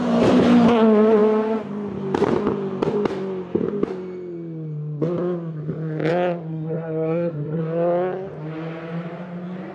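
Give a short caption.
The VW Golf Mk1's Spiess 16-valve four-cylinder racing engine at high revs, climbing in pitch through the gears with quick drops at the upshifts.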